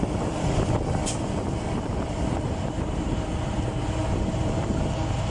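Vintage bus on the move, with a steady rumble of engine and road noise and a faint whine over it.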